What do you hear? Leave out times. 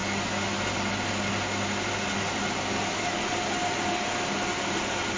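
Steady whir and hum of an electric motor in kitchen machinery running at a constant speed, with no stops or changes.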